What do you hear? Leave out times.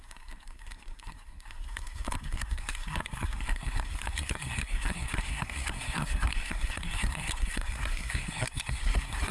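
A GoPro strapped to a running dog's back in a Fetch harness picks up a rapid, uneven thumping and rattling from the dog's strides and paws on leafy ground.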